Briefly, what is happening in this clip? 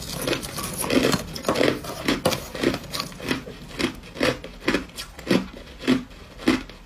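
Close-miked chewing of hard crushed ice.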